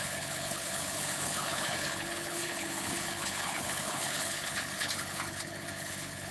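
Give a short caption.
Green Climber LV600 remote-controlled tracked mower's Kohler engine running steadily under load while its MDB forestry mulcher head shreds heavy brush, a dense shredding noise over the engine's drone.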